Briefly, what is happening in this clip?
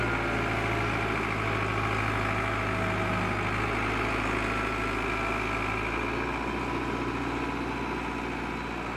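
Case IH 885 tractor's diesel engine running steadily as the tractor is driven slowly.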